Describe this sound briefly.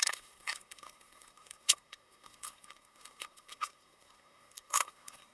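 Utility knife cutting into a foam fuselage.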